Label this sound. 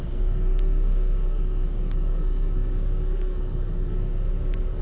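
background rumble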